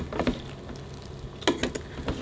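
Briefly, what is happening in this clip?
Plastic rice paddle mixing freshly cooked rice in a rice cooker's inner pot.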